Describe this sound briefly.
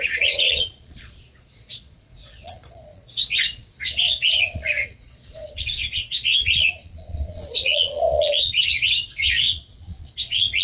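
Many caged birds chirping and twittering almost without pause, with short low calls now and then.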